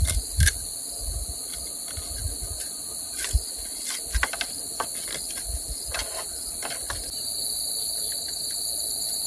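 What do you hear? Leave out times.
Insects chirring in a steady, high, even drone, with scattered clicks, taps and rustles of bamboo poles and strips being handled.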